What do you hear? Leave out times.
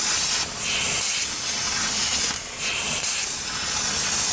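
CNC plasma cutter's torch hissing loudly as its arc cuts through thin 2 mm sheet metal.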